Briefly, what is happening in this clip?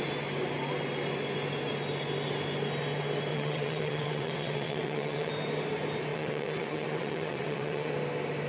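Passenger train coaches rolling slowly past on the adjacent track.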